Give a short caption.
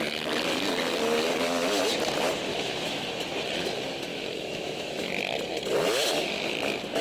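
Motocross dirt bike engine revving up and down over and over as the rider accelerates, shifts and backs off around the track, heard from the rider's helmet, with short sharp knocks scattered through.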